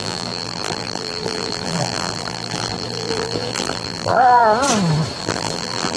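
A hunting dog baying once, a drawn-out call that rises then falls, about four seconds in. It is baying at an animal it has found in the brush.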